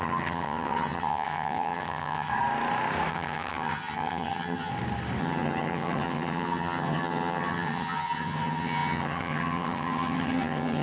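1996 Chevrolet Impala SS doing donuts: the rear tyres squeal in a wavering tone while the 5.7-litre LT1 V8 is held at high revs, the engine note climbing near the end.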